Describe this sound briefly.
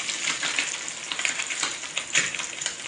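A piece of beef tripe frying in hot oil in a small frying pan: steady sizzling and crackling.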